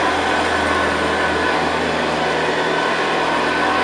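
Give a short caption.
1959 Hoover Senior 638 upright vacuum cleaner running steadily while it is pushed back and forth over carpet, its beater bar working the pile.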